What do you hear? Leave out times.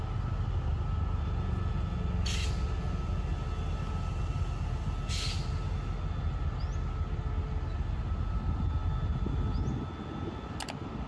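Qishuyan CDA5B1 diesel-electric locomotive moving off with its train over a steady low rumble.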